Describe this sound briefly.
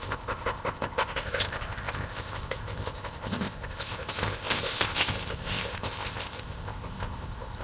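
Kars shepherd dog panting rapidly with its head in a tree hollow, with many small clicks and crackles throughout.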